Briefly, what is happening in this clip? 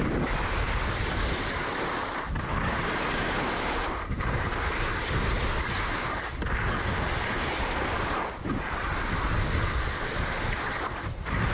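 Wind rushing over the microphone and skis scraping and hissing over chopped-up spring snow during a downhill run.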